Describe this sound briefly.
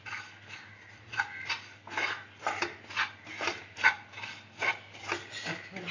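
Wooden spatula stirring and scraping grated coconut mixed with spice powders around a pan, a run of quick, irregular scrapes and taps against the pan.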